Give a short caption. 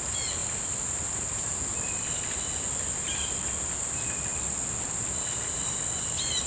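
Insects droning steadily in a high, unbroken buzz, with scattered short chirps and a few sharp clicks.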